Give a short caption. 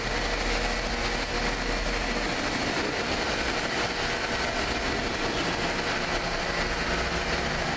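Steady mechanical running noise of a vertical machining center with an automatic pallet changer, as a loaded pallet is drawn from the changer into the machine. Low motor hums come and go over a constant machine-shop din.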